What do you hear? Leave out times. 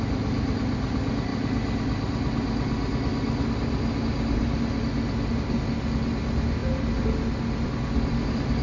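Diesel engine of a 2015 MAN A20 Lion's City Ü city bus idling while the bus stands still, heard inside the passenger cabin.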